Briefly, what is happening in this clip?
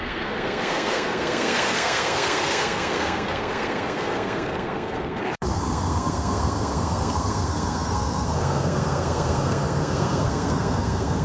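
Military aircraft engine noise.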